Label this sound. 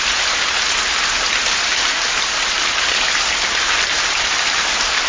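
rain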